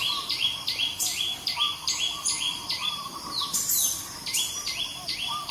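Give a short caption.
Birds calling.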